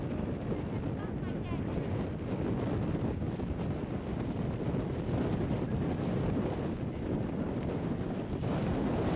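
Wind buffeting the microphone over the steady rush of churning river water and the roar of the waterfall, filmed on an open boat deck close below the falls.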